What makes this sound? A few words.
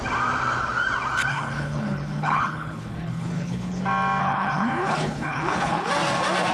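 siren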